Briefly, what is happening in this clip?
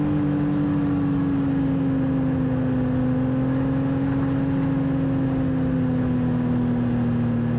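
Snowmobile engine running steadily at cruising speed.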